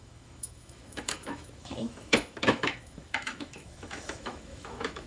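Hard plastic parts of a Barbie camper playset clicking and clattering as they are handled and the roof panel is lifted, in irregular sharp knocks that are loudest about two and a half seconds in.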